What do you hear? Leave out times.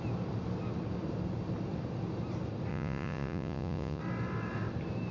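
Steady low engine drone.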